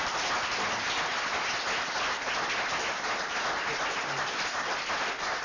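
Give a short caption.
Audience applause.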